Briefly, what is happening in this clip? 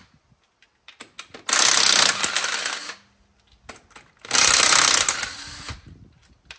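Cordless impact wrench hammering lug nuts loose on a vehicle's rear wheel. Shorter, uneven bursts come first.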